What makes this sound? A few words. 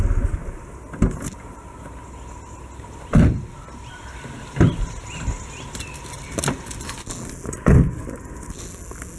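car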